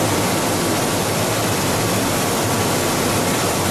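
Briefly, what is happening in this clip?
Steady factory noise of a running plastic recycling extruder and die-face pelletizer line.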